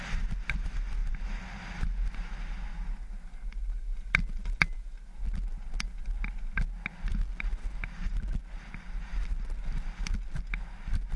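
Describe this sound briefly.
Wind buffeting a helmet-mounted camera's microphone as a bike runs fast down a rocky dirt trail, with constant clattering and knocking from the ride over stones and ruts.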